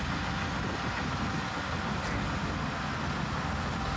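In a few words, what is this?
heavy machinery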